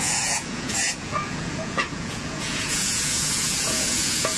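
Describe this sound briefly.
CNC bottom-grooving lathe running, its tool cutting concentric grooves into the bottom of a spinning metal frying pan: a steady machine noise with repeated bursts of hissing.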